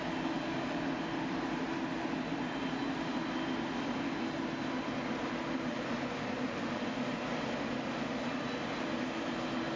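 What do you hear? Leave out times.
Claas Jaguar 960 self-propelled forage harvester running steadily under full load as it chops maize and blows it through the spout, a loud continuous drone with a low hum, and a tractor pulling the forage trailer alongside.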